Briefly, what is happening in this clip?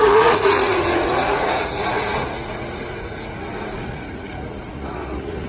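Hemi V8 drag cars launching off the line and pulling hard down the strip. The engine note rises, breaks at a gear change and rises again.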